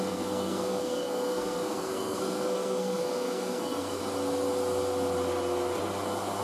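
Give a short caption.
A 1997 Hoover Purepower U3120 upright vacuum cleaner running on carpet as it is pushed around, its motor holding a steady whine. It runs sweetly, with only a little vibration from the brush roll.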